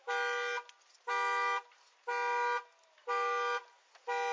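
Car alarm honking the car's horn in regular blasts, about one a second, each about half a second long.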